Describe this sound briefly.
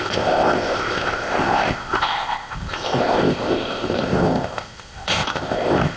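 Skateboard rolling on a concrete ramp, the urethane wheels making a continuous rumble, broken by several sharp clacks of the Independent trucks hitting the coping and the board slapping down.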